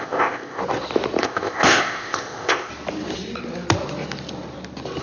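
A small knife slitting packing tape on a cardboard box in short scraping strokes, then a single sharp, loud clack against the granite countertop about one and a half seconds in, followed by cardboard handling as the box is opened and a lighter knock about three and a half seconds in.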